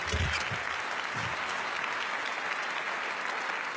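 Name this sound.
applause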